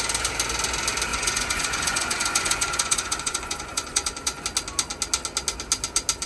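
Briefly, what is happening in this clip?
An old bicycle's chain drive with a homemade automatic gear shifter running as the pedals are turned by hand.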